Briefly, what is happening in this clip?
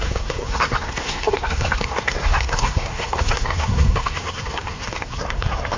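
German Shepherd puppies lapping water from a plastic bucket: a steady, dense run of small wet clicks and splashes.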